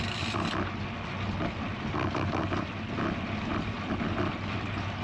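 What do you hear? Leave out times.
Road bike riding along a bridge deck: wind buffeting the microphone over steady tyre and road noise, with gusty thumps.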